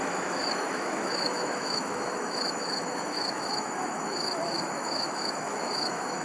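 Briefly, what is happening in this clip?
Night insects chirping: short chirps repeating irregularly, with steady high-pitched trilling above them, over an even background hiss.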